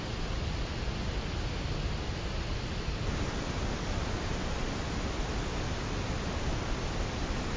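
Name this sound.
pink noise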